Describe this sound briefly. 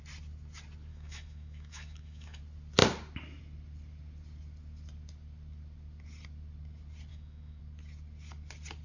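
Trading cards being handled and slid one past another in the hands, faint rustles and small clicks over a steady low hum.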